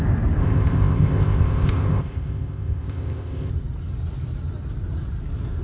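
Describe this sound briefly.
Steady low rumble of road noise inside a moving car, with short car-horn toots.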